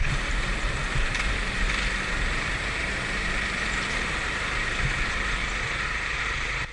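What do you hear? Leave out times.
ATV engine running steadily while riding.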